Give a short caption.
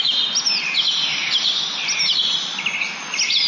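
Small birds chirping and singing.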